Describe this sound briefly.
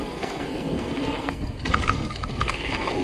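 Mountain bike riding a rough downhill trail: steady wind buffeting on the microphone over the rumble of tyres on dirt, with frequent knocks and rattles from the bike over bumps.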